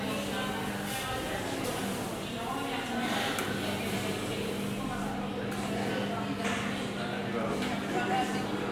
Calle Marx, Madrid, España - School cafeteria
It was recorded in the school cafeteria located between the Philosophy Faculty and the Education Faculty. It is a single room with a high celling located in the basement, so every sound rumbles with echo. We can hear groups of people talking, people putting their food in the microwaves, the actual microwaves working and their ringing when the countdown set is over.
Recorded with a Zoom H4n.